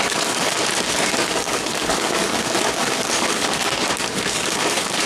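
Zip-top plastic bag of seasoned flour and cornstarch being shaken to mix the breading: a continuous, rapid crinkling and rustling of the plastic.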